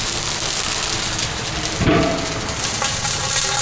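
Pork ribs and potatoes sizzling in a large wok, with one loud metallic clank about one and a half seconds in that rings briefly, as the big metal lid is set down over the wok.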